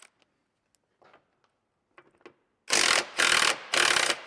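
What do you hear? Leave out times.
DeWalt 18V XR cordless impact wrench hammering in short bursts as it undoes the bolts holding a Tesla Model S high-voltage battery pack.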